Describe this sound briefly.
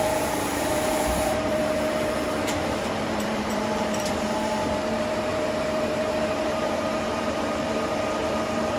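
Powered-up Daewoo (Doosan) Puma 400B CNC lathe running with a steady mechanical hum and a constant whine.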